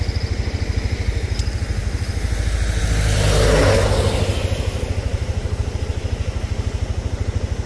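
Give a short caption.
Auto-rickshaw engine running with a steady low drone.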